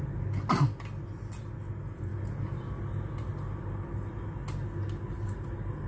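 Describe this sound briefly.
A person chewing crisp fried shrimp tempura close to the microphone: scattered crunches and mouth clicks.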